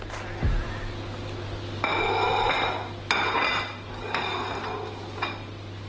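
Plates clattering and clinking on a countertop as donuts are grabbed from them: a few separate knocks that ring briefly, the sharpest about three seconds in, over a steady low hum.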